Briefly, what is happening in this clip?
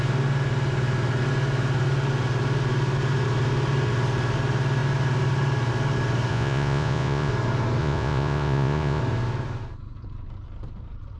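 Twin Mercury outboard motors running steadily at cruising speed, a loud even drone over rushing water.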